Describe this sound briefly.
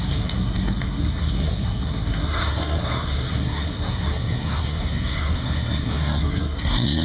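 Portable fire pump's petrol engine running.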